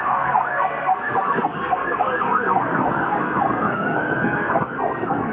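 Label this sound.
siren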